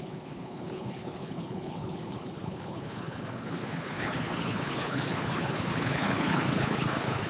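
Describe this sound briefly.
Road traffic passing.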